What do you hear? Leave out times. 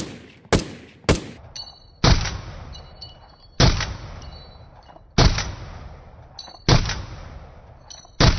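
DSA Para FAL 16-inch Congo rifle in 7.62×51mm fired semi-automatically.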